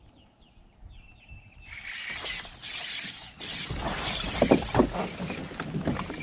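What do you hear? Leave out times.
An angler fighting a bass of about four pounds from a fishing kayak.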